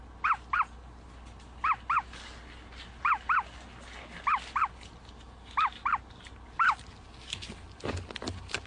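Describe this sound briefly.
Ostrich chick peeping from inside its broken-open egg as it hatches.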